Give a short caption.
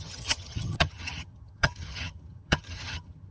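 Thatching reed being beaten into place with a wooden leggett.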